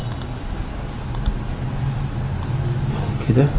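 Computer mouse clicking: a few sharp clicks, two of them quick double-clicks, over a low steady hum.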